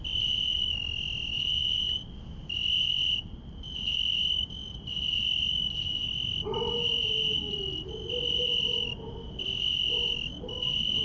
Alšova, Židlochovice, Czechia - Oecanthus Pellucens in Zidlochovice
Oecanthus Pellucens, it is a typical insect in this town. It creates a typical summer soundscape of this area. This recording shows night chorus of oecanthus pellucens.